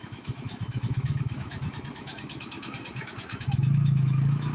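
Diesel engine of a Tata lorry pulling across the tracks at close range, with a motorcycle engine idling beside it. The lorry's engine becomes a loud steady drone near the end as the cab comes alongside.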